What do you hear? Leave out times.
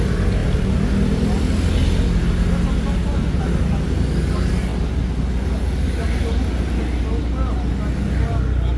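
Men of a Taiwanese xiaofa ritual troupe chanting with their hand drums silent, over a steady low hum.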